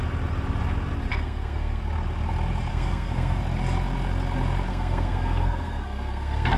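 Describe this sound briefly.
JCB backhoe loader's diesel engine running steadily under load as it works its front bucket in soil. A few sharp knocks sound along the way.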